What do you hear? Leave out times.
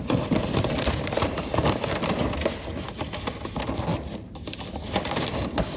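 Christmas wrapping paper crinkling and rustling as hands fold it around a cardboard box, in irregular crackles and crisp snaps.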